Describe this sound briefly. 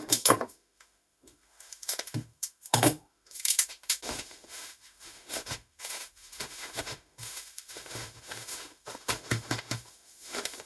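Plastic bubble wrap and a yellow padded envelope rustling and crinkling as they are handled for packing, in irregular bursts with short pauses.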